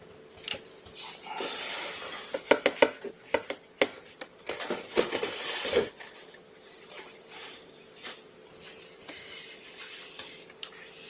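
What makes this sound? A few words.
rustling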